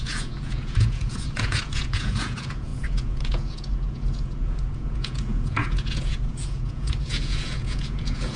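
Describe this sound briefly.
Painted collage paper being handled, slid and pressed down by hand: a stream of short rustles and scratches.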